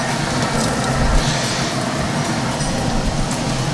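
Traeger pellet grill running with a low, steady hum while marinated pork rib pieces are laid on its hot grate with tongs. A faint sizzle rises briefly about one and a half seconds in.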